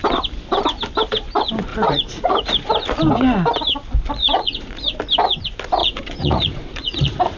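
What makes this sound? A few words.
chicks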